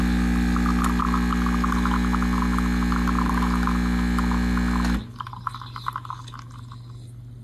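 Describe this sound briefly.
CASABREWS 3700 espresso machine's 20-bar pump humming steadily while pulling a double shot, with espresso streaming and sputtering into the cup.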